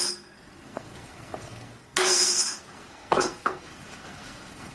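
Centre punch being struck to mark the centre hole for the carburetor intake: two loud metallic strikes that ring for about half a second each, at the start and about two seconds in, then two shorter sharp knocks a little over a second later.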